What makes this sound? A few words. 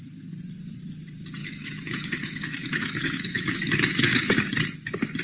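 cart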